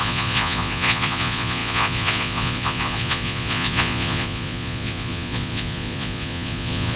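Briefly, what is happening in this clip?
Meatballs shallow-frying in sunflower oil, sizzling.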